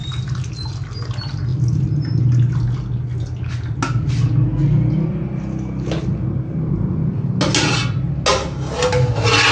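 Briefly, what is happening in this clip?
Boiled spinach and lotus stem being ladled out of an aluminium pot into a steel colander: wet splashing and water draining through the holes, with a few sharp clinks of metal on metal. A steady low hum runs underneath.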